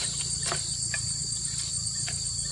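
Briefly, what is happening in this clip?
Insects chirring steadily in a high, even drone, with a few scattered light clicks.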